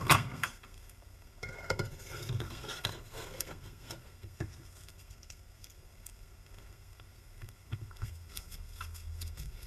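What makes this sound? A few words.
metal parts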